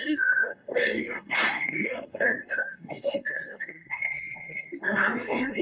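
A person whistling a tune in held notes that step up and down in pitch, with one longer note slightly rising about four seconds in, over people talking.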